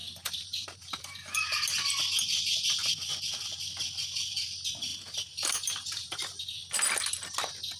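Chickens clucking and small birds chirping in the background, with scattered light clicks and knocks and a louder clatter about six and a half seconds in.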